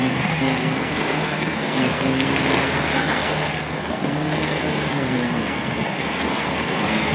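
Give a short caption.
A boat running across open sea: a steady rush of water along the hull and wind, with gusts buffeting the microphone.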